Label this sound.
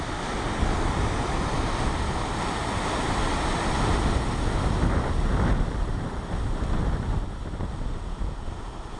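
waterfall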